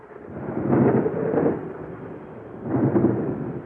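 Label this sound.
thunder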